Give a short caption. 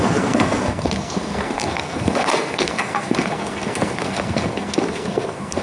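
Hurried footsteps of a group of people on a pavement: an irregular patter of steps.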